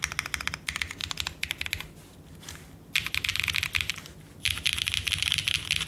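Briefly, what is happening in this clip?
Typing on a mechanical keyboard with vintage Cherry MX Black linear switches lubed with Stem Cream, in an aluminium plate with GMK keycaps.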